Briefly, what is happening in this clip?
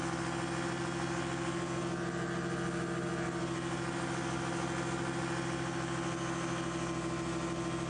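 Challenger ultralight aircraft's engine and propeller running steadily in cruise flight: a constant drone with no change in power.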